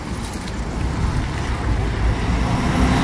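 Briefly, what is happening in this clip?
Street traffic.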